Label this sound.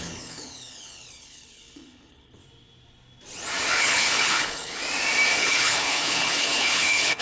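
air blower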